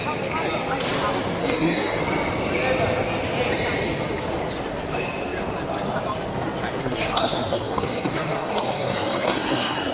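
Badminton doubles play on an indoor court: short high squeaks of court shoes on the floor, then a few sharp racket hits on the shuttlecock in the second half, over background chatter in the hall.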